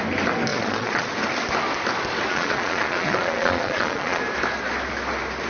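A congregation applauding steadily, with a few voices mixed in among the clapping.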